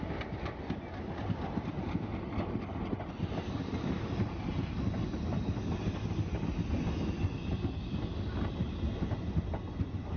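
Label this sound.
diesel train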